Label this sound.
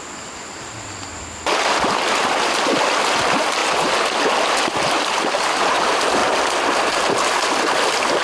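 river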